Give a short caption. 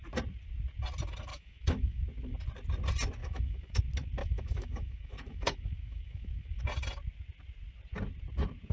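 Scattered knocks, clicks and rattles of sheep being handled at a wooden and metal handling chute, over a steady low rumble.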